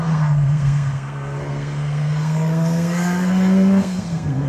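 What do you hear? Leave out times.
Mitsubishi Lancer Evolution VIII rally car's turbocharged 2.0-litre four-cylinder engine being driven hard. Its revs climb and fall several times as it accelerates out of and slows for corners.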